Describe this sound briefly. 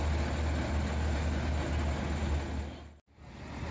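Diesel engine of a departing intercity coach bus, a steady low rumble as it pulls away.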